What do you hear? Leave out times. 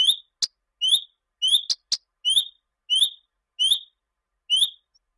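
Common redstart calling.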